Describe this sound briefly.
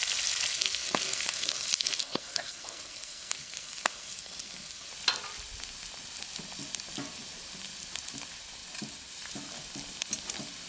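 Diced raw potatoes hitting hot oil in a wide iron pan over a wood fire.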